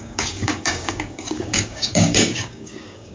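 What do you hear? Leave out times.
A steel spoon knocking and scraping inside a stainless-steel mixer-grinder jar, giving irregular metallic clinks as the ground chutney is scooped out.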